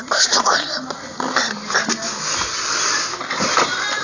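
A girl talking quietly, partly in a whisper, with a few sharp clicks of the phone being handled.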